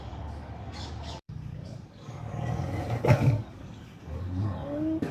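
Birds chirping, then a white tiger growling twice.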